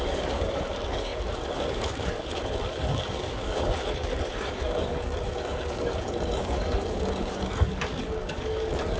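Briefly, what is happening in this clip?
Bicycle riding noise: a constant, uneven low rumble with a steady faint whine running through it.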